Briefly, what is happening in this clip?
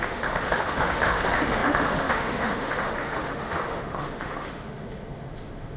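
Applause from a group of people in a large hall.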